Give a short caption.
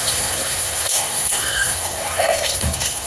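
Sweet corn pakoda batter deep-frying in hot oil in a kadhai.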